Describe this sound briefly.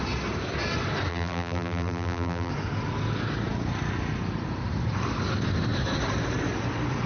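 Heavy diesel trucks passing close by, engines running over steady road and traffic noise, with a vehicle horn sounding.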